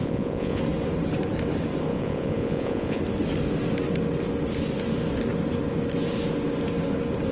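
CAF Urbos 3 light-rail tram heard from its cab, running with a steady low rumble and a constant hum.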